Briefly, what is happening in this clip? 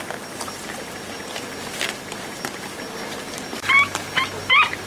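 Newborn puppies squeaking.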